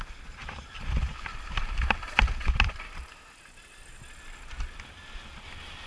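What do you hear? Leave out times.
Lapierre Spicy 327 enduro mountain bike rattling and knocking over a rocky downhill trail, with wind rushing on the action-camera microphone.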